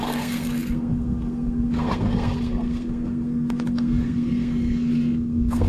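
A hooked redfish splashing at the water's surface near the start and again briefly about two seconds in, over a steady low hum from the boat and wind rumble on the microphone.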